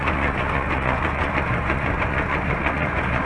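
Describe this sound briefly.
Dryblower running on alluvial gravel: a steady mechanical drone from its drive and blower with dense rattling of gravel passing through the machine.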